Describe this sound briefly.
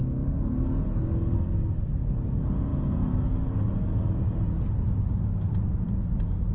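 The 2022 Mercedes-Benz GLE 350's 2.0-litre turbocharged inline-four, heard from inside the cabin under acceleration.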